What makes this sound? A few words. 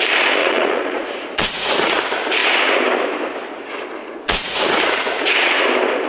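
rifle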